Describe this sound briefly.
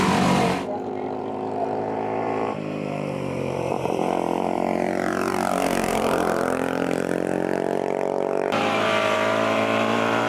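Racing motorcycle engines revving hard and passing, their pitch climbing and dropping through gear changes and fly-bys. The sound changes abruptly several times, like splices between separate passes.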